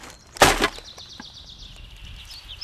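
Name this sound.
bird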